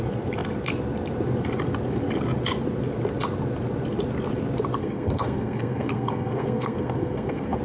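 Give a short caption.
A person chewing a mouthful of food, with sharp wet mouth clicks and smacks at irregular intervals.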